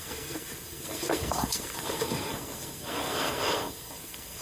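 Light clicks and knocks of steel bicycle-spoke wire being bent around a screwdriver shank held in a vise, a few of them close together about one and a half seconds in, then a soft rustling noise.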